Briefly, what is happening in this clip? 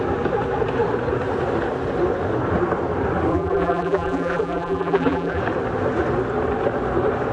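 Several racing jet skis running offshore, a steady mixed engine drone with no breaks, over wind on the microphone.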